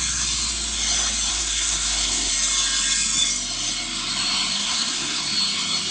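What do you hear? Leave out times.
Table saw blade cutting a sheet of acrylic (plexiglass), giving a steady high hiss.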